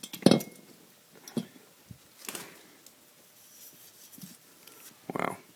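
The two-stroke cylinder barrel of a Yamaha PW50 is handled and turned over on a concrete floor, giving a few sharp metal knocks and clinks. The loudest knock comes about half a second in, then a few lighter ones follow.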